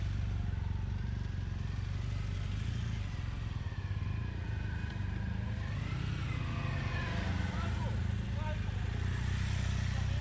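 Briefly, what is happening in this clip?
Large motorcycles riding slowly around cones.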